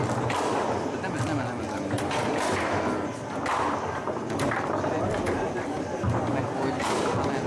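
Foosball in play: sharp knocks and clacks as the ball is struck by the plastic rod figures and hits the table, several loud hits spread irregularly through, over a murmur of voices.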